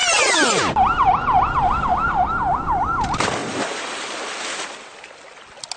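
A siren wails rapidly up and down, about three cycles a second, for roughly two and a half seconds after a second of sweeping pitch glides; then a splash as a small toy vehicle hits the water, followed by faint water sounds.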